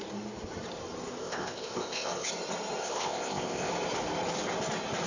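Vintage W Class tram passing close by, its steel wheels knocking and clicking over the rails with a rumble that grows louder as it nears.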